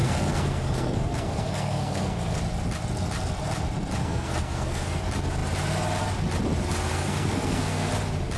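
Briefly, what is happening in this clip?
Off-road Jeep engine held at high revs under load as it crawls up a steep rock ledge.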